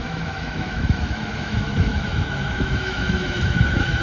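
JR Musashino Line electric commuter train rolling into the station: a steady low rumble of wheels on rail with scattered knocks, and a high whine that grows louder near the end as it slows.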